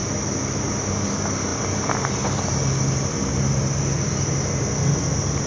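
Insects trilling steadily at a high pitch, an unbroken outdoor chorus, with one brief click about two seconds in.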